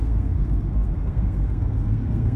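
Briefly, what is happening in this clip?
Interior sound of a 1990 Volkswagen Jetta on the road: its 1.8-litre gasoline engine runs under way with tyre and road noise, its note rising and falling with speed.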